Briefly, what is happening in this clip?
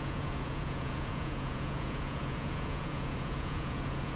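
Helicopter engine and rotor noise inside the cabin in level flight: a loud, steady drone with a strong low hum that does not change.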